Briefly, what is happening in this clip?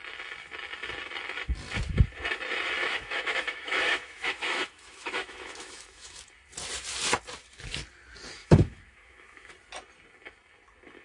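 Scraping and rustling handling noise from a vinyl record being lifted off a record player's turntable and handled.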